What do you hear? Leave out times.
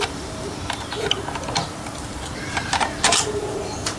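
Small metal engine parts clicking and clinking as they are handled and lifted out of an open engine crankcase.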